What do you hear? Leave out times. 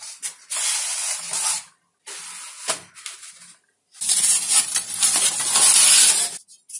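Hands rubbing and working sheets of XPS foam in scratchy bursts, with fainter scratching while a foam sheet is curled around an aluminium tube.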